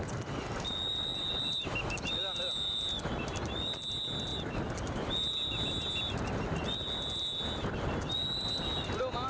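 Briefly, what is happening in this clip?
A loud, excited voice shouting or calling over the race.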